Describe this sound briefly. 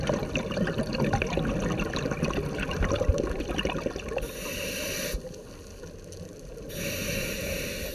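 Scuba regulator breathing heard underwater.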